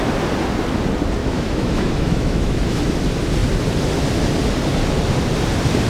lagos, beach, atlantic ocean
the stormy waves of the atlantic ocean reach the stony beach, recorded in the early evening
soundmap international - social ambiences, topographic field recordings